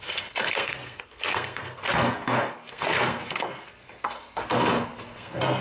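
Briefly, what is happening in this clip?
Plastic ratchet-strap storage case being unpacked: zip ties cut with cutters, the paper insert rustling and the plastic case knocked about as the straps are pulled free. It comes as a string of short rustling and scraping bursts with a few sharp clicks.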